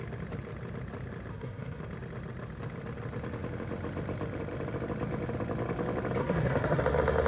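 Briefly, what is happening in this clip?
Johnson 15 HP two-stroke outboard motor idling steadily out of the water on a garden hose, with water spraying from the lower unit.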